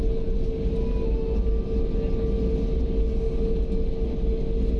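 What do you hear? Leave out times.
Airliner cabin noise as an Airbus A320-family jet taxis: a steady engine hum with one constant mid-pitched tone over a heavy low rumble.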